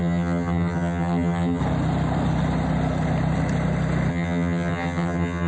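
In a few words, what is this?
snowblower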